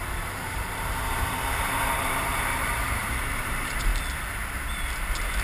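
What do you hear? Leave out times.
Wind noise on the microphone of a camera on a moving bicycle, a low rumble that grows steadily louder, with car engines and tyres in the surrounding traffic faintly audible.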